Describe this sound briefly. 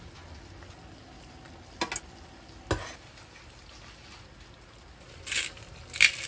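Cream pasta sauce sizzling and bubbling in a frying pan.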